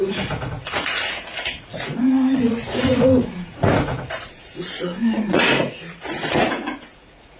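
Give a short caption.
Metal pots and pans clattering and knocking as they are pulled out of a low kitchen cupboard and set down on a tile floor, with several sharp clangs spread throughout.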